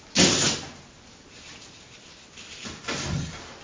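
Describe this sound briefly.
A webbing tie-down strap being uncoiled and pulled across a wooden workbench and cardboard sheets: a series of sliding, rustling handling noises.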